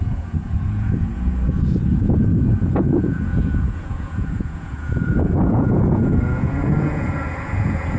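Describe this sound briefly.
A lone diesel locomotive running light through a station.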